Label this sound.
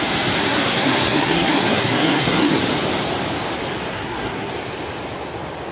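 ocean waves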